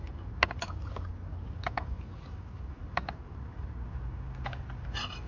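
Sharp clicks and clinks of glass and ceramic teaware being handled on a bamboo tea tray, about six in all, spread unevenly. A brief ringing clink comes near the end, over a low steady rumble.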